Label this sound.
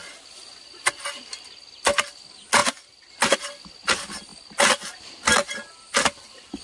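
chopping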